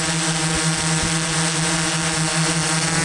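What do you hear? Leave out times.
Drone's electric motors and propellers running with a steady buzzing hum.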